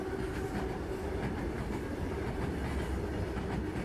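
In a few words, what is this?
freight train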